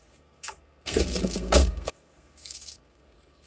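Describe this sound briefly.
Small metal rifle parts clink against a wire basket.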